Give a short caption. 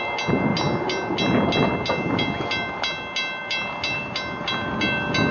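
Train air horn sounding a chord of several notes in three blasts.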